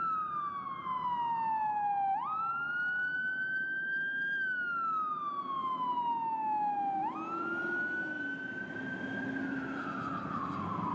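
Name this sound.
siren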